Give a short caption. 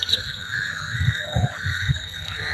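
Birds calling over and over, with a steady high-pitched hum behind them. Irregular low rumbles on the microphone are the loudest sounds.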